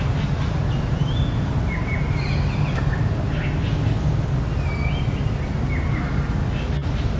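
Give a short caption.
Wild birds chirping and whistling in short, scattered calls, many quick rising or falling notes, over a steady low rumble of outdoor background noise.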